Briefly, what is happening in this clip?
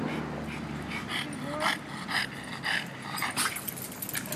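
Boston terriers playing.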